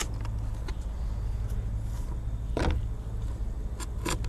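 A knife cutting the feet off a plucked dove on a plastic cutting board: a few sharp clicks and knocks, the loudest a little before three seconds in and two more near the end, over a steady low rumble.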